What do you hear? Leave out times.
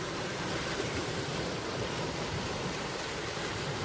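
Sea waves washing onto the shore.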